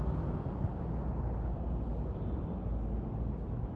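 Steady wind rush on the microphone and rolling noise from a bicycle being ridden along a paved sidewalk, with city traffic mixed in.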